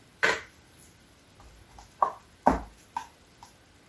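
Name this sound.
wooden board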